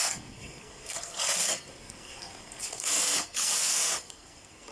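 Knitting machine carriage being pushed across the needle bed, knitting a row: noisy sweeps, a short one at the start, another about one and a half seconds in, and the longest and loudest about three seconds in.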